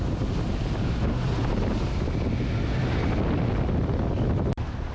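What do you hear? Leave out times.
Heavy wind buffeting the microphone over the rush of water from a center-console boat running fast across choppy water.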